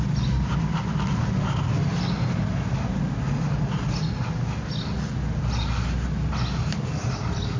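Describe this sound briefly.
Pencil scratching on sketchbook paper in many short strokes, over a steady low hum.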